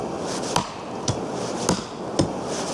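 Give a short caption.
Hatchet chopping through a dead birch branch.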